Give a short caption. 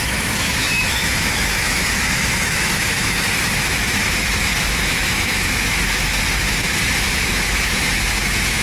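Small waterfall splashing into a pond, a steady rushing noise.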